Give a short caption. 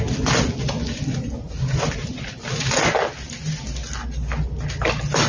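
Plastic sack packaging being cut open with a knife and handled.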